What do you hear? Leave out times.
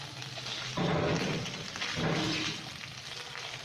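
Garlic paste sizzling in hot oil in a frying pan, stirred with a slotted spatula that scrapes across the pan several times.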